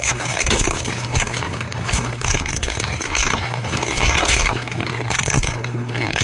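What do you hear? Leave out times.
Shark Navigator upright vacuum running with a steady motor hum while it sucks up dry debris, which crunches and rattles through it in a dense stream of clicks, with a few short lulls. Close-miked on the vacuum and at the floor.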